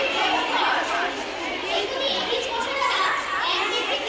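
Many children's voices chattering and calling over one another.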